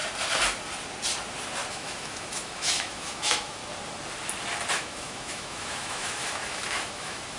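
Paper towel rustling and tearing as a cat bites and claws at a shredded roll: faint, irregular crinkles, coming thicker near the end.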